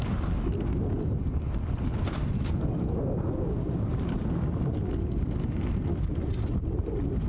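Wind buffeting the camera microphone in a loud, steady low rumble while riding in an open golf cart.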